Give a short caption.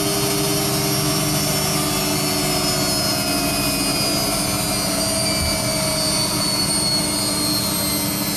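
AEG Lavamat 50435 washing machine on its final spin: motor and drum whine steadily at high speed.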